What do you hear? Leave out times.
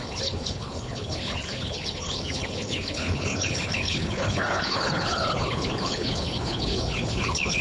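Birds calling outdoors: many short high chirps throughout.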